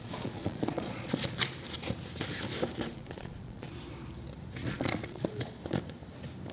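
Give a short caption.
A sheet of drawing paper rustling faintly in the hands as it is lifted and held up, with scattered small handling clicks.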